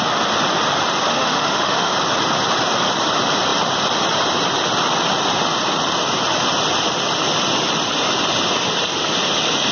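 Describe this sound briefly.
Muddy rainwater runoff pouring over a small eroded red-earth bank and rushing steadily across rocks and loose earth: flash floodwater from heavy rain.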